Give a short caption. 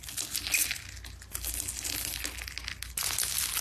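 Slime being squeezed and kneaded by hand, giving a dense crackling with sharp pops.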